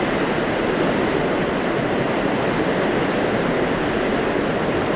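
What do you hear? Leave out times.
Small waves washing onto a sandy beach: a steady, even rush of surf with no distinct breaks standing out.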